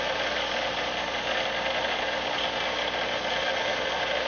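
Aquarium pump running: a steady mechanical hum with an even hiss over it.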